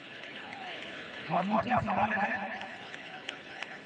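A male commentator briefly speaking in Hindi over a steady background murmur from a spectator crowd.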